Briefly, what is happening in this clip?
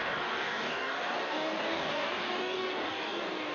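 Massey Ferguson 6180 loader tractor's diesel engine running.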